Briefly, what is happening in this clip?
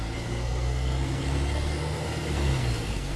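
Mercedes-Benz O-500MA articulated bus diesel engine with a holed exhaust, idling with a steady rumble.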